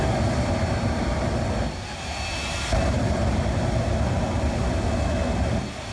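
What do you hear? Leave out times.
Jet engine on a monster fire truck running loud at high power, blasting flaming exhaust.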